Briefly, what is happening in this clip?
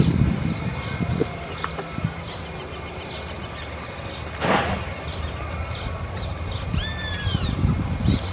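Wind buffeting the microphone, with birds calling over it.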